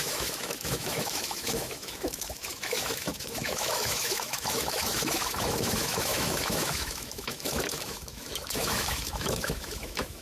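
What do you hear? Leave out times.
Freshly netted fish thrashing in water held in a tarp-lined boat.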